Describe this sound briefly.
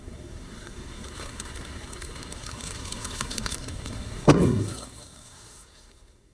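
A car tyre crushing plastic Rubik's cubes: sharp cracks as they break apart.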